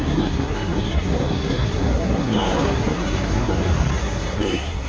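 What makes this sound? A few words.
traffic and floodwater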